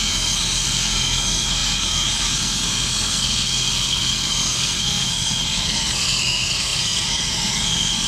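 Brazing torch flame burning with a steady hiss while it heats a brazed copper refrigerant joint on a compressor to unbraze the pipe. The hiss wavers briefly about six and a half seconds in.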